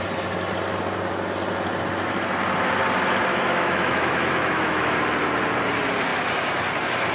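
A 480 tractor's diesel engine running steadily under load, driving a tractor-mounted reaper binder that is cutting wheat.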